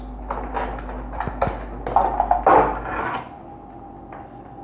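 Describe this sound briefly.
Handling noise of a power cable being connected to a sewing-machine controller board.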